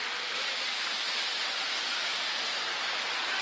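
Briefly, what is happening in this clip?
Heavy rain and floodwater running along a flooded street, a loud steady hiss.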